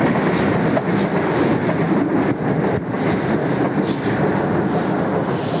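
A train running along the rails, a steady rumble with several brief high-pitched accents, growing fainter near the end.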